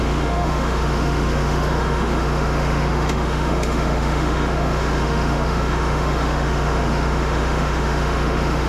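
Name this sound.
mower engine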